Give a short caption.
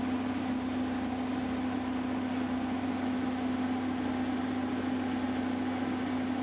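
Diesel engines of a Volvo PF6110 tracked asphalt paver and a dump truck running steadily together, a constant loud drone with a strong steady hum.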